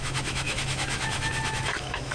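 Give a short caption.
Atta flour being sifted through a plastic mesh sieve, shaken over a steel plate: a fast, even, soft rasping.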